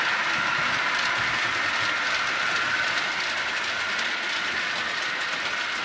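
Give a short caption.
Model railway train, a steam locomotive hauling coaches, running along the layout track with a steady rattle of wheels and motor.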